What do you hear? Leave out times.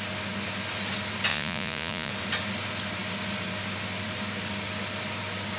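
Enoki mushrooms and vegetable skewers sizzling on a grill grate over glowing heat, with a hiss under a steady machine hum.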